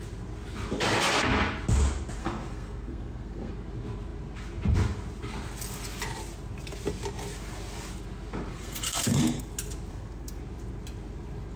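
Freezer door opened and closed: a short rush of noise ending in a sharp click about one and a half seconds in. A single knock follows about four and a half seconds in, and another short rush of noise with a thud about three-quarters of the way through.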